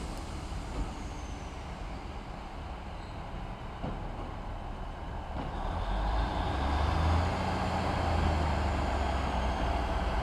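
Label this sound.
diesel railcar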